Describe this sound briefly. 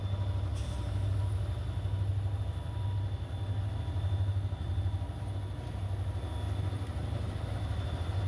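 EMD diesel-electric locomotives, two SD40-3s and an SD38-2, running as they pull a cut of tank cars past, their engines pulsing steadily in a deep low note. A steady high whine sits over the engine sound.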